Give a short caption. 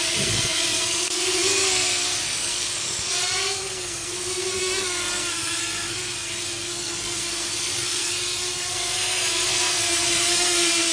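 Walkera Runner 250 racing quadcopter's four brushless motors and propellers whining in flight.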